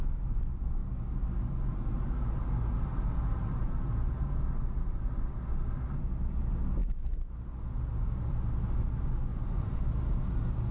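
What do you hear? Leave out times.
A car driving.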